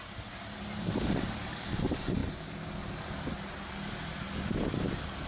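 Wind buffeting the microphone in a few low gusts, about a second in, around two seconds in and near the end, over a steady low hum.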